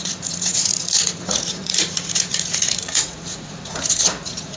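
A DVD being split into its two plastic layers, the disc crackling with irregular sharp snaps as the layers pry apart.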